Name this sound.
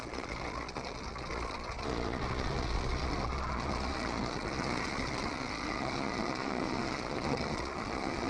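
dirt bike riding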